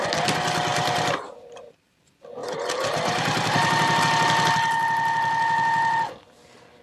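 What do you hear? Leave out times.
Electric sewing machine stitching a seam in four separate runs.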